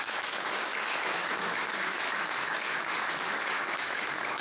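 Applause: many hands clapping steadily, the panel at the table clapping along with the audience.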